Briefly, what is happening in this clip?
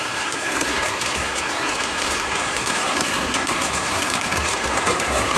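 Lionel Baby K4 model steam locomotive running on its track, a steady rumble with rapid fine clicking from the wheels and motor.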